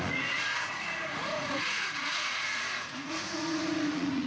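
Mega truck's engine revving hard under load as it climbs a dirt course, its pitch rising and falling, then climbing about two and a half seconds in and held high near the end.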